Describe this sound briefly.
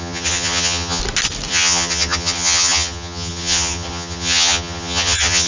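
Footsteps through dry fallen leaves.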